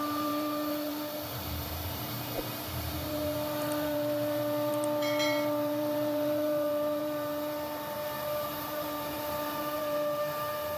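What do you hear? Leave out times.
CNC router spindle running at a steady whine while its bit cuts grooves into a wooden door panel.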